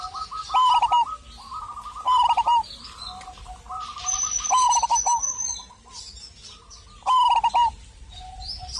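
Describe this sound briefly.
Zebra dove (perkutut) cooing over and over.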